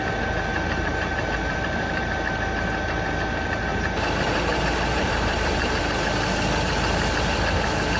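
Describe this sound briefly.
Metalworking machine tool running steadily with a constant hum and whine.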